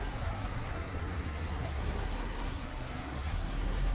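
A car driving through a flooded street, its tyres throwing up water in a steady splashing hiss over a heavy low rumble that grows louder near the end.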